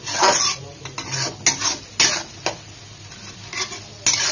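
Flat steel spatula scraping and stirring sauce-coated onions and capsicum in a metal kadhai, in about nine quick, irregular strokes with a short pause in the middle.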